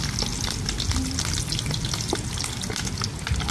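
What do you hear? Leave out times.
Food sizzling in hot oil in a pan.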